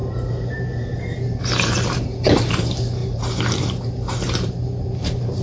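A person sipping red wine from a glass and working it in the mouth, with faint wet slurping sounds and a short hissy slurp about two seconds in. A low steady hum runs underneath.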